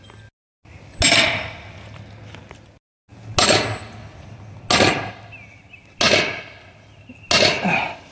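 Five sharp blows of a hand striking tool on wood, each with a brief metallic ring; after the first, the rest come steadily about a second and a quarter apart.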